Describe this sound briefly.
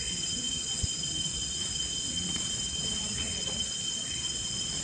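Steady chorus of tropical forest insects, a continuous shrill buzz at several high pitches that holds unbroken throughout.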